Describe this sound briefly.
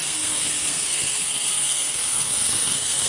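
Black & Decker angle grinder with a cutting disc slicing through a metal muffler tube: the motor's steady whine under a loud, hissing grind of disc on metal.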